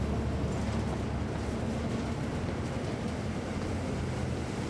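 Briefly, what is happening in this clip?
Caterpillar C13 ACERT inline-six diesel engine of a 2009 NABI 416.15 (40-SFW) transit bus running under way, heard from inside the cabin as a steady low drone over road noise.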